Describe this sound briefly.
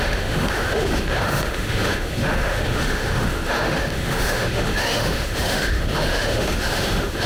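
Wind buffeting a handlebar-mounted camera's microphone while a road bike rolls along asphalt: a steady low rumble with irregular gusts.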